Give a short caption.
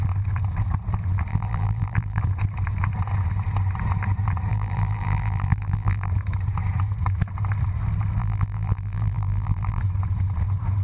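Wind buffeting the microphone of a camera on a mountain bike riding down a dirt and gravel track, a steady loud low rumble mixed with tyre and frame rattle.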